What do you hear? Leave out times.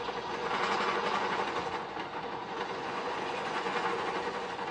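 Electric wood lathe running while a hand-held chisel cuts a spinning wooden handle blank.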